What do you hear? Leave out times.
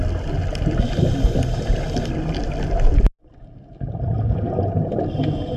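Scuba diver breathing through a regulator underwater: a short hiss with each inhalation.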